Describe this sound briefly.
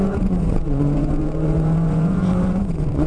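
Seat Ibiza 16V rally car's four-cylinder engine heard from inside the cabin, pulling hard with its pitch climbing.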